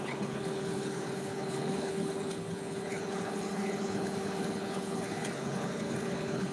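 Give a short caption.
Paver-laying machine with a vacuum lifting head running steadily: a constant droning tone, with a few faint clicks.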